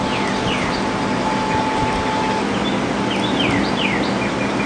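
Birds chirping: a few short falling whistled notes, then a quick run of short notes near the end, over a steady low hum and hiss.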